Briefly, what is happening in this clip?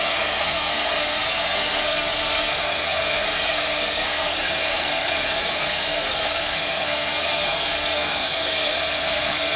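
CNC router spindle running at high speed while its fine carving bit mills a 3D relief into a wooden panel. It makes a steady hissing noise that does not let up.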